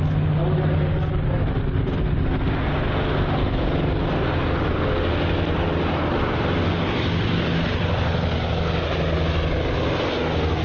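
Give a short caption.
Martin Mars flying boat's four Wright R-3350 radial piston engines droning in a low pass.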